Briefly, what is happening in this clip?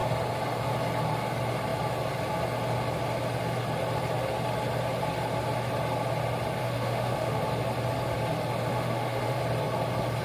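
Steady mechanical hum and whir of a front-loading washing machine running, an even low drone with a broad rushing layer above it and no change in level.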